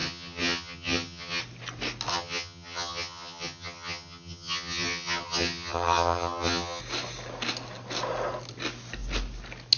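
Crunchy breakfast cereal being chewed: many small crisp crunches of Cinnamon Toast Crunch squares, churro pieces and vanilla Chex in milk, spoonful after spoonful. Near the end there is a single knock, the bowl being set down on the table.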